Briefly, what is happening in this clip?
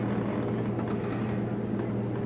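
Steady electrical hum of a refrigerator with its door open, with light rustles and knocks of cans and bottles being handled on the shelves.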